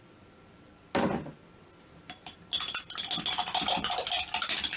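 Painting tools clinking and clattering against hard surfaces in quick, irregular taps, starting about two and a half seconds in, as the brush and palette knife are handled for cleaning. A short dull sound comes about a second in.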